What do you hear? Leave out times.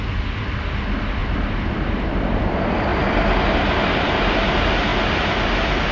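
Dark ambient drone.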